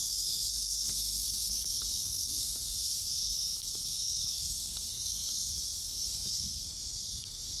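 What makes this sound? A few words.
cicada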